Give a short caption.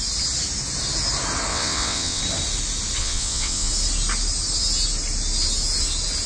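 Steady, dense, high-pitched chorus of insects, with faint footsteps ticking underneath.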